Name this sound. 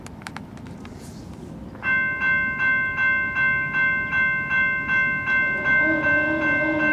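crossing bell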